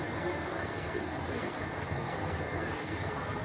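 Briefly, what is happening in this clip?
Steady restaurant background noise: an even low rumble and hiss, like ventilation running over the grill tables, with no distinct events.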